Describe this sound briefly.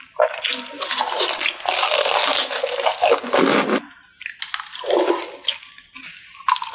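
Close-miked mukbang eating sounds: a woman biting and chewing Vietnamese blood sausage and offal, with wet mouth clicks in irregular bursts.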